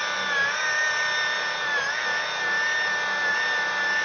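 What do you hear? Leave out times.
DeWalt variable-speed polisher running with a steady whine as its pad buffs an aluminum truck wheel.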